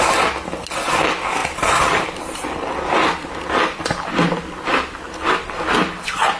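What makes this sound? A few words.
ice chewing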